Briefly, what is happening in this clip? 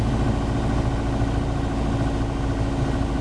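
Single-engine light aircraft's piston engine and propeller running steadily, heard inside the cabin on final approach.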